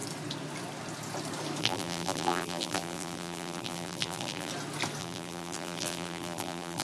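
Water running from a hose onto a wet wooden cutting board, with scattered drips, small splashes and wet squelches as hands pull the innards out of a crocodile fish. A steady low hum sits underneath.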